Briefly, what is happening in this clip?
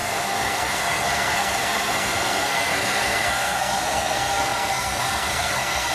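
Hair dryer blowing steadily, a constant rushing noise with a faint steady whine.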